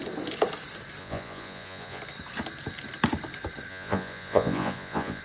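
Blended peanut mixture being emptied from a plastic blender jug into a steel pot of water: irregular light taps and plops as the thick mixture drops in and the jug is shaken against the pot.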